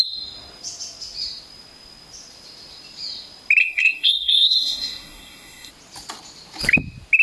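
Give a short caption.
Black-crested bulbul calling.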